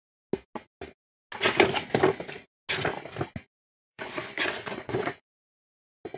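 Plastic snack packaging crinkling and being handled in three bursts of about a second each, with a few short clicks of handling before and after.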